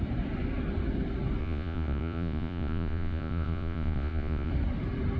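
Airliner jet engines at taxi power: a steady rumble with a faint steady hum over it.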